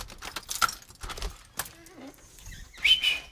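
Keys rattling and clicking in a front-door deadbolt lock as it is unlocked, with a run of knocks and clicks as the door is opened. A short high squeak comes near the end.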